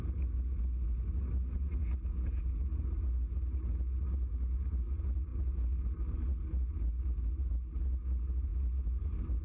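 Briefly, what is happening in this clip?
Steady loud low rumble of wind and road noise on the microphone of a handlebar-mounted camera while riding at a constant speed.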